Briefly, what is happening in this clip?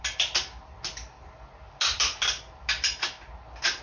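Torque wrench clicking as the cylinder-head bolts of a 1.8 L VW four-cylinder are tightened to the first 40 foot-pound stage.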